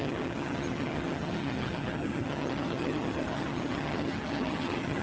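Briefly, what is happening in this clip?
Double-stack container train's well cars rolling past at speed: a steady, loud noise of steel wheels on rail with faint repeated clicks of the wheels.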